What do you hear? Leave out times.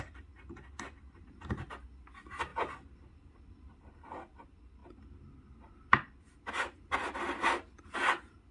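Fingertips scraping and rubbing on the exposed internals of a Ticwatch C2 smartwatch while working its small flex-cable connectors loose.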